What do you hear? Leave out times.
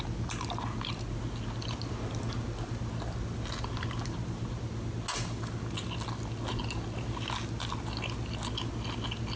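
Close-miked chewing and biting of soft corn-tortilla steak street tacos, with many small wet mouth clicks.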